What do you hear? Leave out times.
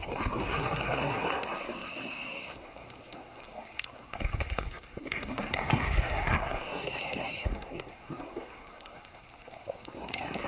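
Scuba diver's breathing through a regulator, heard underwater on a GoPro in its housing.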